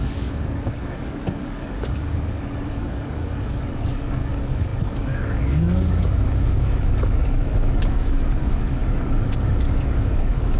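2019 Ram 1500 Rebel pickup moving slowly along an off-road trail: a steady low engine and tyre rumble that grows louder a little past halfway through, with a few light knocks.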